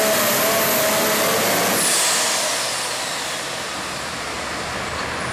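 Pro Stock pulling tractor's turbocharged diesel engine at full throttle under the sled's load, shut back about two seconds in as the pull ends. The turbo's high whine then winds down in a falling glide.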